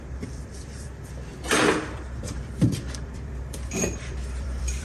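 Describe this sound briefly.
Metal-on-metal clanks and knocks from work on the engine.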